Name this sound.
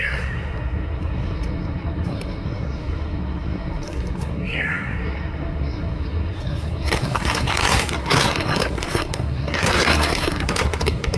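plastic bag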